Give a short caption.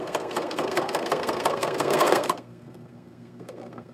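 Pfaff Select 1546 electric sewing machine stitching a zigzag seam in three runs of fast needle strokes, stopping and restarting as the fabric is eased around a curve.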